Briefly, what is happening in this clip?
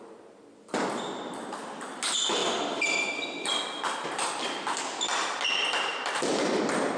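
Table tennis balls clicking off rackets and the table in quick rallies, many hard ticks each with a short ringing ping.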